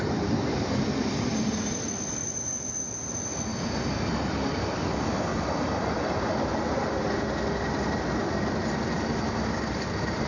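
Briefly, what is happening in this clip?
Class 37 diesel locomotives and a rake of coaches rolling in along the platform, the locomotives' English Electric engines running under the noise of the wheels on the rails.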